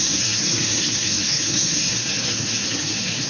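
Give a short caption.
Steak sizzling in a hot frying pan: a steady hiss that never lets up, with a steady low hum underneath.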